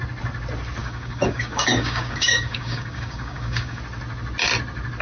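About five light, irregular taps and clicks of a paintbrush against painting gear at the easel, the loudest a little before the end, over a faint steady room hum.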